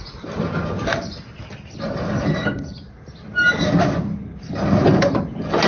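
Irregular metal clunks and scraping from handling the New Holland 377 baler's needle and knotter mechanism while string is threaded, ending in a sharp metallic knock.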